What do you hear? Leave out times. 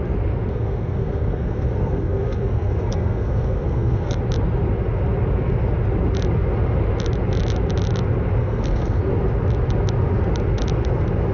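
Cabin noise of a CR400BF Fuxing high-speed electric multiple unit running on the line: a steady low rumble of running gear and airflow with scattered light clicks.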